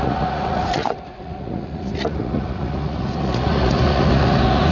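Steady road and engine rumble inside a moving car's cabin, with a couple of sharp clicks about one and two seconds in.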